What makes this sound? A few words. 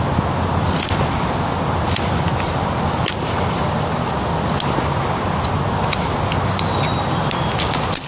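wood sanding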